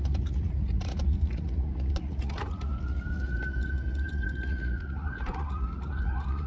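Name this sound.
siren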